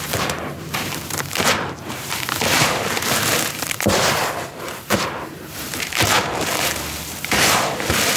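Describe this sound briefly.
Hands raking and scooping through dry, grainy red dirt in a plastic tub.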